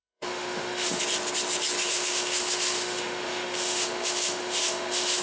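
Hands rubbing the skin of a fresh ginger root: a run of quick scratchy strokes, fast at first and more spaced out after about two and a half seconds in.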